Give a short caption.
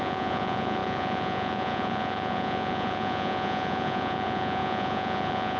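Alsthom diesel-electric locomotive running steadily at close range, its engine giving a constant low rumble with a steady high whine over it.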